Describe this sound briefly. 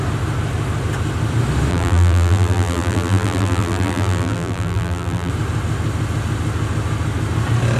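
Box Chevy Caprice's 312 small-block V8 revving hard in a burnout, the rear tires spinning on concrete.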